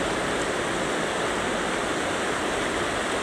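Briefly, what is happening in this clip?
Steady rush of river rapids flowing over a stony riverbed.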